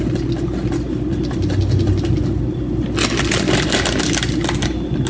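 Dry pancake mix pouring out of a metal measuring cup into a bowl: a soft, pattering hiss of fine ticks that starts about two and a half seconds in and lasts about a second and a half.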